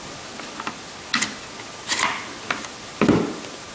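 A few short, sharp clicks and taps about a second apart, ending in a duller knock: copper pennies being taken out of the terminal slots of a Makita 18V lithium-ion battery pack and a plastic terminal adapter fitted onto it.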